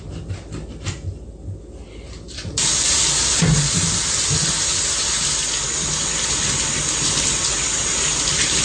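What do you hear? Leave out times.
Knife scraping and tapping on a wooden cutting board.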